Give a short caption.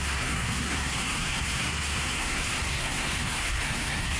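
Steady outdoor background noise, a hiss over a low rumble, with a faint click or two.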